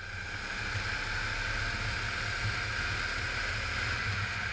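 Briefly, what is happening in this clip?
Go-kart engine running under racing load, heard from an onboard camera, with heavy wind buffeting on the microphone.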